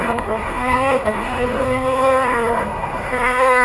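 Arctic Cat M8 snowmobile's 800 cc two-stroke twin engine under throttle in deep powder, revs dipping briefly soon after the start, climbing after about a second and then holding high with a small sag near the end.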